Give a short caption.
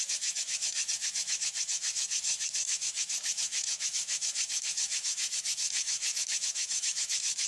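Hand-drill friction fire: a short wooden spindle spun rapidly back and forth between the palms, grinding in a charred socket of a wooden hearth board to work up an ember.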